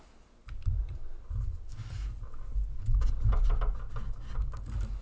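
Handling noise: low rumbling with soft knocks and rustles as a person moves right up against the microphone, loudest about three and a half seconds in.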